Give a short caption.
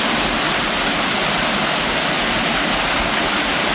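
Small waterfall with little water running, a steady, even splashing of falling water that does not change.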